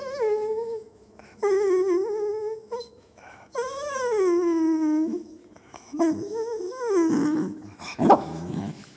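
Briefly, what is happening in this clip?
A dog whining in about four long, wavering cries.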